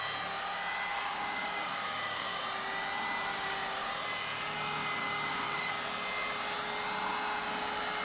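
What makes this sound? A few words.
rotary polisher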